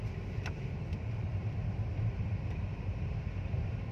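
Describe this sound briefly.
Car interior noise while driving: a steady low rumble of engine and tyres on the road, heard from inside the cabin, with a few faint clicks.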